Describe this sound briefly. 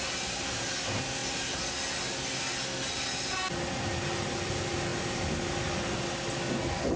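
An OKK HM4 horizontal machining center running.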